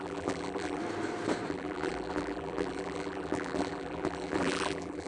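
About a dozen light, sharp clicks or taps at an irregular pace, with a short burst of hiss about four and a half seconds in.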